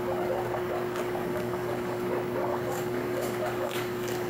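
Guinea pigs, an adult and newborn pups, eating lettuce: faint soft crunching and patter, with a few sharper ticks in the second half, over a steady faint hum.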